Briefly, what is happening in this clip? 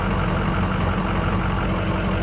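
Tow truck's engine idling steadily.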